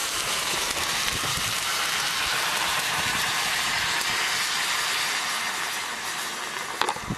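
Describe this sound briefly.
Homemade saltpetre-and-sugar smoke bomb burning in a tin can.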